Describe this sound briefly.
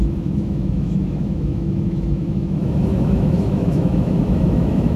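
Airbus A320 jet engines spooling up to takeoff thrust, heard inside the cabin: a steady hum.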